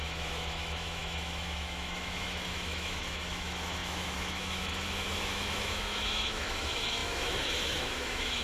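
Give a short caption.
Motorcycle engine running at road speed under heavy wind rumble on the microphone.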